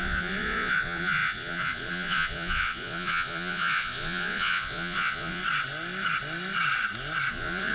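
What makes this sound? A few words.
snowmobile engine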